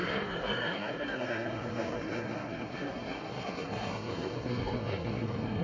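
Four GEnx jet engines of a Boeing 747-8F freighter running on the runway: steady jet noise with several whining tones that slowly fall in pitch.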